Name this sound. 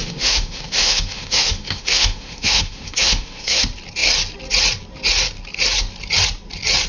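grater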